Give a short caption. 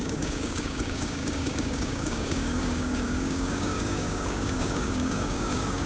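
Dirt bike engine running as the bike rides down a rough dirt trail, its note wavering slightly up and down, under a steady rush of wind and trail noise.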